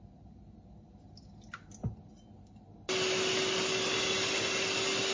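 Electric hand mixer switched on about three seconds in, running steadily at one speed with an even motor hum for about two seconds as its beaters whip egg whites in a glass bowl, then switched off, with a brief second burst just after. A few light clicks and a knock come before it.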